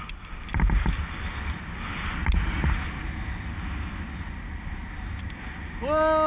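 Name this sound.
wind noise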